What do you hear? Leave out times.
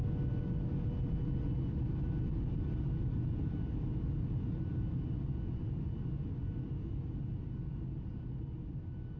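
Jet airliner cabin noise in flight: a steady low rumble of the engines and airflow.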